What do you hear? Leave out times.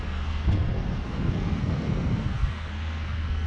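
Wind buffeting the microphone of a handheld camera on a parasail in flight: a steady low rumble and rush.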